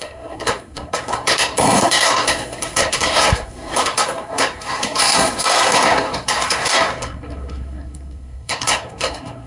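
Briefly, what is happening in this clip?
Metal tongs clinking and scraping on a wire grill grate over a small tin charcoal stove as chicken and green peppers are turned. The clicks are scattered.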